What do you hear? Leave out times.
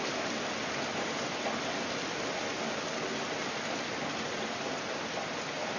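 Heavy rain falling steadily, an even unbroken wash of drops with no let-up or thunder.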